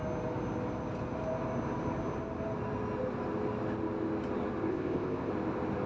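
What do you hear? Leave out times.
Solaris Urbino 18 III articulated Euro 6 diesel bus heard from inside the passenger cabin while driving at a steady speed: an even engine and road rumble, with faint whining tones that come and go.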